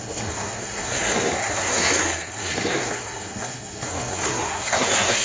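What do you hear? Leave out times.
Small waves lapping onto a pebble beach.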